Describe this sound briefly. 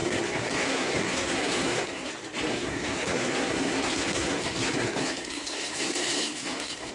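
Ferrets scrambling through and shoving clear ribbed plastic tubes, the flexible plastic crinkling and rattling with scattered sharper clacks.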